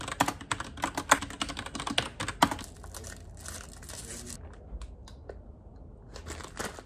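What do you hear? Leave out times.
Typing on a computer keyboard.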